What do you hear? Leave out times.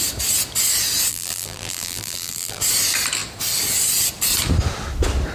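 Masking tape being peeled off freshly painted car bodywork: a rasping, crackling rip in many short pulls with brief pauses between them.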